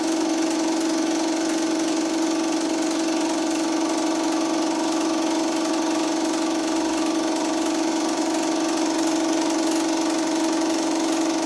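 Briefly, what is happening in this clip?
Film projector running: a steady motor hum with mechanical whirring from the film mechanism, and a single sharp click late on.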